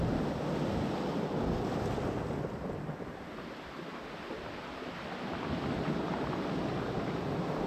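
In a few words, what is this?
ocean waves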